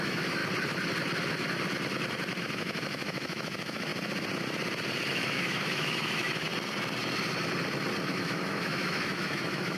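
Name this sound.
motorcycle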